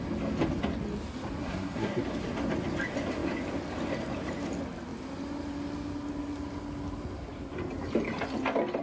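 Hyundai tracked excavator's diesel engine and hydraulics running while its rotating-shaft screener bucket turns, rattling brick and concrete rubble inside as the soil sifts out. A few sharper clatters of rubble come near the end.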